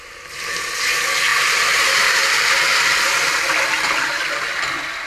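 Buttermilk poured in a steady stream from a pan into a steel cooking pot of fried onions and spices. The splashing starts about half a second in and tapers off near the end.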